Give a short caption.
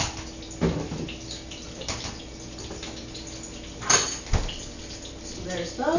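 Kitchen work sounds.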